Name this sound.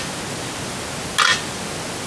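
clicking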